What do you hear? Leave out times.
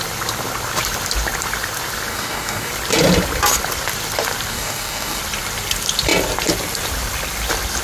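Chicken feet deep-frying in hot oil in a wok: a steady sizzle with sharp clicks and pops now and then.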